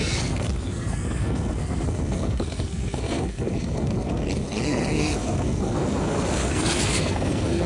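Heavy wind buffeting the microphone, over the rising and falling engine note of motocross bikes riding the track.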